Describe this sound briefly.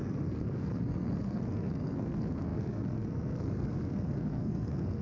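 Evolution Revo weight-shift ultralight trike in cruise flight: the steady, even drone of its pusher engine and propeller mixed with rushing wind. It does not change in pitch or level throughout.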